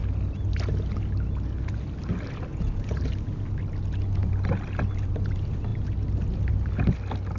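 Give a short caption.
Kayak being paddled across calm water: repeated paddle strokes splashing and dripping, with scattered knocks of the paddle or gear against the hull over a steady low rumble.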